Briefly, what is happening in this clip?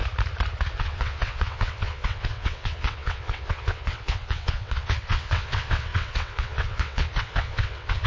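Fireworks display by Lieto Carmine e Figli.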